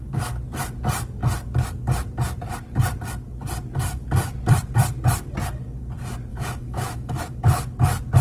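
A paintbrush rubbing back and forth on a canvas in quick, repeated strokes, about three a second.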